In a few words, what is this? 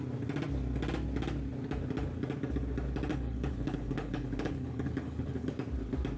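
motorcycle engine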